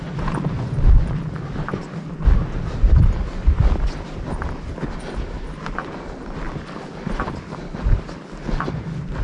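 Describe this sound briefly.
Footsteps of a hiker walking on a dirt trail, an irregular run of soft crunches and thuds.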